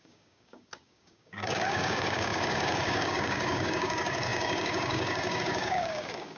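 Electric domestic sewing machine stitching an elastic waistband onto trousers. It starts about one and a half seconds in, runs steadily for about five seconds, then slows and stops.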